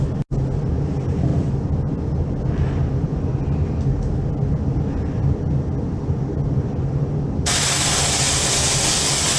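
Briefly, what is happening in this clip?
Airbrush spraying paint onto a fishing lure in three bursts of hiss.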